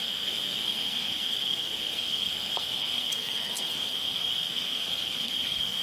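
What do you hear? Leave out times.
Insects trilling, one steady high-pitched tone.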